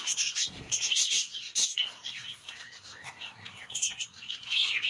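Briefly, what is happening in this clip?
Budgerigars chattering and chirping in quick, high-pitched bursts, with a few short lulls between them.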